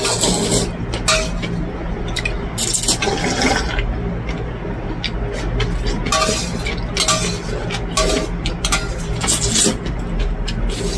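Slurping cold noodles and broth in a string of short bursts, with metal chopsticks clicking against a stainless steel bowl.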